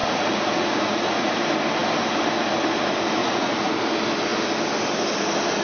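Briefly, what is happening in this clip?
Metre-gauge rack steam locomotive standing still and hissing steadily with escaping steam.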